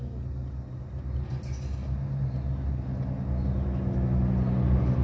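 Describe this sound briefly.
A motor vehicle's engine running with a low steady hum, drawing nearer and growing steadily louder.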